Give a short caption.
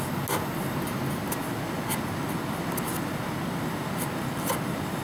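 Felt-tip pen drawing on paper: faint scratching strokes and a few light taps as the tip touches down, over a steady low background hum.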